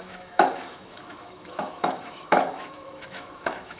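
Hand masher pressing and squelching soft boiled brinjal, tomato and green chillies against the bottom of an aluminium pot, about five short wet strokes at an uneven pace.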